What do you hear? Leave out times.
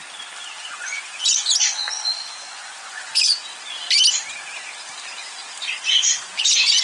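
Budgerigars chirping and chattering: short, bright calls that come in quick clusters all through, from more than one bird.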